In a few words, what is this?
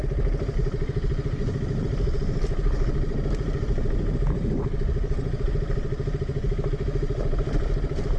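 motorcycle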